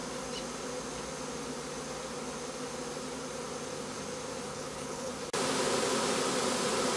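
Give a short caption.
A swarm of honey bees buzzing steadily, a dense hum of many wings.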